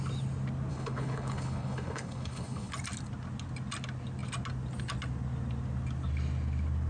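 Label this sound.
truck engine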